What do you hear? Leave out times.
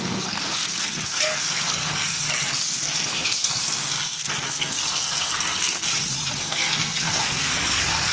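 Pressure washer running, its high-pressure water jet hissing steadily and spattering against a vehicle's wheel arch, bumper and tyre as it blasts off caked mud.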